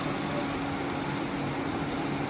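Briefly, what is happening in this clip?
Chicken skewers sizzling steadily in hot oil in a nonstick frying pan, an even frying hiss with a steady low hum beneath it.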